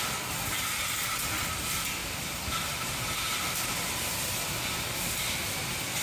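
Steady mechanical running noise of barn machinery, with a few brief hissy surges in the first four seconds.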